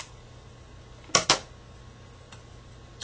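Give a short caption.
Paper and sticky tape being handled while taping a paper model gun's handle: scattered crisp crackles and clicks.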